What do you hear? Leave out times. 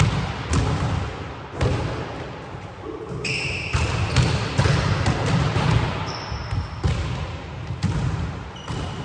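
Volleyballs being hit and passed: many irregular sharp slaps of hands on balls and thuds of balls on the wooden floor, overlapping and echoing in a large hall.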